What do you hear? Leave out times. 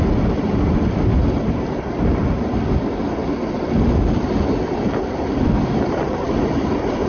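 Road noise inside a moving car.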